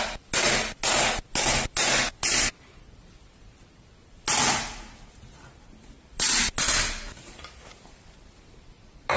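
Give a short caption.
Sharp metallic clacks in scattered bursts: neodymium magnets snapping together and steel balls striking the magnets of a magnetic accelerator.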